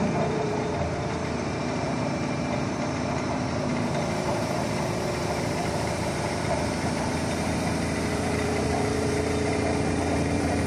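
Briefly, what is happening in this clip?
DX420 excavator's diesel engine running steadily, with tones from the engine and hydraulics.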